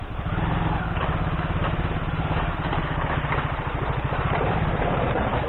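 Motorcycle engine running at low speed, a fast, even beat that grows louder about half a second in, with scattered sharp clicks over it.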